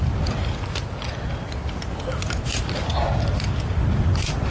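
Metal climbing hardware, carabiners and quickdraws on a climber's harness, clicking and clinking: two sharp clicks, one a little under three seconds in and one near the end, over a steady low rumble.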